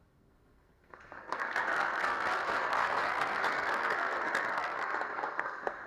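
Audience applauding in a hall. It starts about a second in, quickly grows loud, then fades out near the end.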